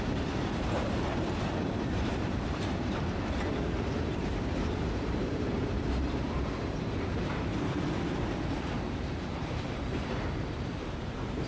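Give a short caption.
Mixed freight train of covered hoppers and boxcars rolling past close by: a steady rumble of steel wheels on rail, with a few sharp clacks as wheels cross rail joints.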